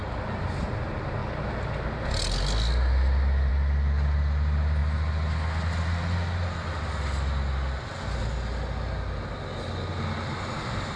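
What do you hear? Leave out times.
Airport fire-crash tender's diesel engine running hard as the truck drives past and pumps water through its roof monitor.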